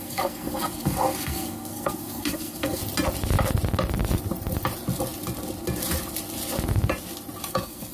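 Fried rice sizzling in a frying pan while a spatula stirs and turns it, with irregular scraping and tapping of the spatula against the pan over the low sizzle.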